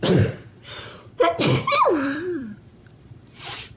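A woman sneezing into her hand, twice, the second sneeze with a quick double start and her voice falling away in pitch at the end, followed by a short breath in near the end.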